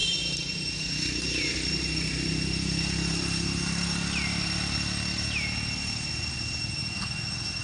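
Low rumble of a passing vehicle engine, growing to its loudest about two and a half to three and a half seconds in and then slowly fading. A steady high-pitched whine and three short chirps sit above it.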